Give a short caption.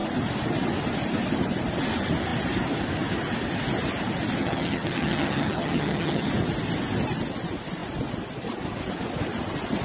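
Muddy flash-flood water rushing down a street in a fast torrent, a steady loud rush of water.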